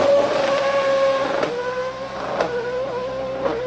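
Formula Renault 3.5 race car's V8 engine running hard at high revs as the car pulls away, one steady high engine note that sinks a little in pitch, broken by three short sharp cracks about a second apart.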